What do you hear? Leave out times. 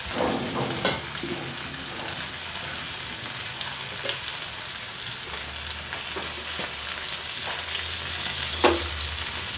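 Masala-coated fish frying in hot coconut oil in a pan: a steady sizzle, with a couple of sharp clicks.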